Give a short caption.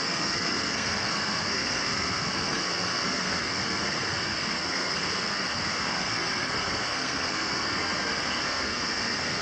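Steady rush of a mountain stream.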